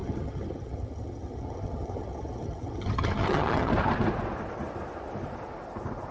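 Thunderstorm recording: a low steady rumble, then a sharp, loud thunderclap about three seconds in that rolls away over about a second.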